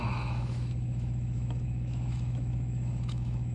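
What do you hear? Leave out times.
A steady low engine drone hums without change throughout. Small clicks and scrapes from handling a landed fish and working the hook free with pliers come over it.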